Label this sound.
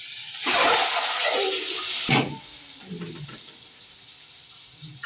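frying chicken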